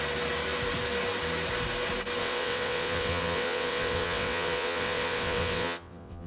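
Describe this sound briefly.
Single-serve personal blender running steadily, blending a smoothie.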